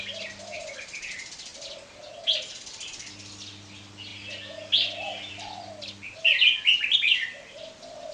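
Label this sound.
bulbul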